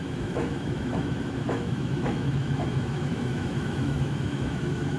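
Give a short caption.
JR East E231 series electric train moving slowly past, its wheels clicking irregularly over the rails and its traction equipment humming.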